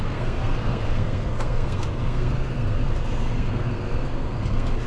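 John Deere tractor's diesel engine running steadily as the tractor drives across the field, heard from inside the cab, with faint light rattles now and then.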